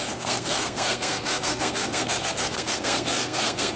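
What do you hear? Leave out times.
Hand scrub brush scrubbed rapidly back and forth on carpet pile, agitating a sprayed-on rust-removing chemical into the stain: a steady run of quick scrubbing strokes with a couple of brief pauses.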